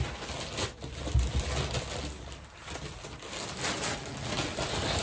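Plastic shipping and clothing bags crinkling and rustling as they are opened and handled, in a run of irregular crackles, with a soft thump about one and a half seconds in.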